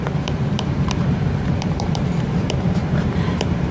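Apple Pencil's plastic tip tapping on an iPad's glass screen during handwriting: light, irregular clicks each time the pen touches down between strokes, over faint room noise.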